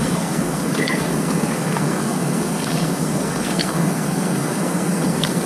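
Water lapping and trickling against the hull of a small boat, a steady wash with scattered faint ticks and a brief high chirp about a second in.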